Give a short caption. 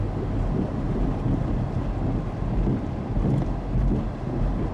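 A steady, loud low rumbling noise that swells and eases.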